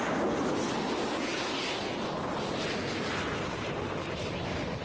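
Jet aircraft engine noise, a loud steady rush, as the jet launches off the carrier deck and climbs.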